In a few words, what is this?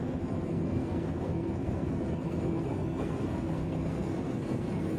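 diesel locomotive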